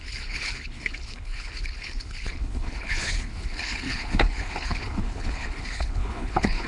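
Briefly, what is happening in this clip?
Water rushing and splashing along the hull of a small sailboat under sail, with wind on the microphone as a low rumble.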